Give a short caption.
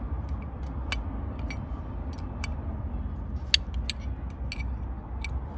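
Open-ended spanner clicking on a brake pipe union nut as it is tightened into a new rear brake caliper a bit at a time.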